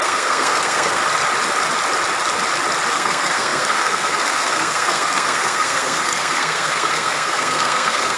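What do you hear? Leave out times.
Heavy rain pouring steadily, a loud even hiss of rain falling on wet ground and plants.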